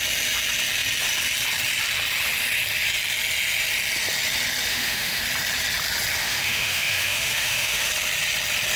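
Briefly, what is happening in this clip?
Homemade RC crawler with 3D-printed front skis driving through snow: its motor and gears whine steadily, swelling and fading as it drives.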